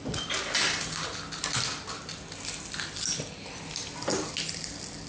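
Popping candy crackling and fizzing in children's mouths: a quiet, irregular scatter of tiny pops over a soft fizz.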